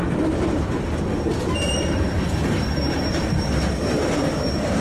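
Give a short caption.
Freight train of covered hopper cars rolling past.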